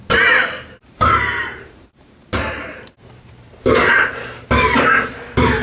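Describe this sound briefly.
Two boys blurting 'Pehhh!' at each other.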